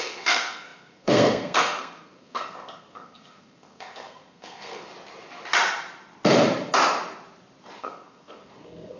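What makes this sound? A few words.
toy dart blaster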